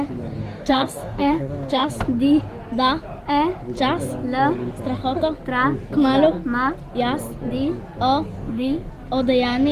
Stazione Topolo 1999, children speaking Slovene and Italian
Grimacco UD, Italy, 11 May